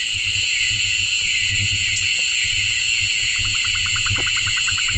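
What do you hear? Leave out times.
Forest insects and frogs in a dense, steady chorus of high chirring and trilled pulse trains.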